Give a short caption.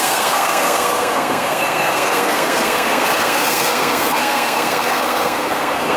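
Komatsu crawler bulldozer and hydraulic excavators working: diesel engines running steadily under the clank and short squeaks of steel crawler tracks.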